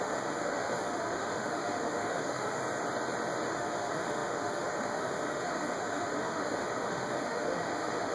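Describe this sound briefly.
Steady, even background hum and hiss with no thunder and no distinct events.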